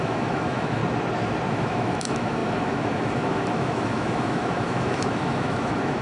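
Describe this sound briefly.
Steady room background noise, an even hum and hiss like a fan or air conditioning.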